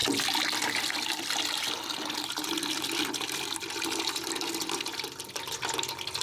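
Chopped raw liver being washed by hand in water in a plastic basin: irregular sloshing and wet squelching as the hand stirs and presses the pieces.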